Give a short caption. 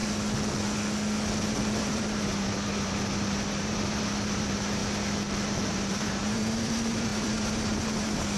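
Electric park flyer RC plane's motor and propeller heard from on board, humming steadily over wind rush on the microphone.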